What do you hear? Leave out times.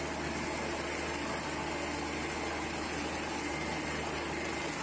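Borewell drilling rig running loud and steady while air blows water and cuttings up out of the bore.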